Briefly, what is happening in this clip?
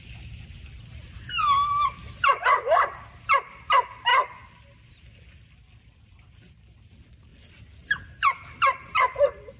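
American pit bull terrier barking up at a tree in quick bursts of three to five barks, with high whines between the bursts.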